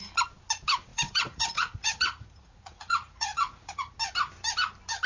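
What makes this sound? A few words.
squeaky toy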